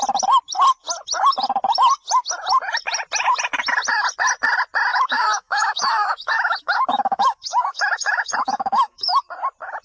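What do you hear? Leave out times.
White-breasted waterhen chicks calling to their parent: a dense, rapid run of high peeping notes over lower, throatier repeated calls, broken by brief pauses.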